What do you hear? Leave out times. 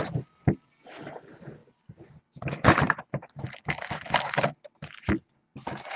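Cardboard trading-card hobby box being torn open by hand, and its card packs pulled out and stacked on a table: crinkling, tearing and knocking in separate bursts.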